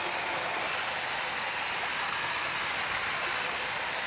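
Electric drill-type paddle mixer running steadily, churning a large pot of milkshake with ice, its motor giving a high, slightly wavering whine.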